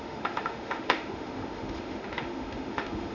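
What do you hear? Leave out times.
Hand-cranked penny kinetic sculpture turning.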